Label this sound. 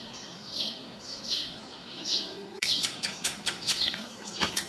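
bird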